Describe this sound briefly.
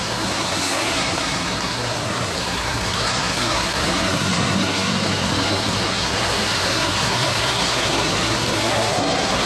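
Steady city road traffic, with vehicle engines passing.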